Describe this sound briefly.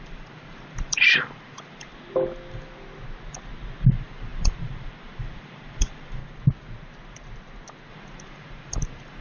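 Computer keyboard keys being typed, with sparse, irregular clicks.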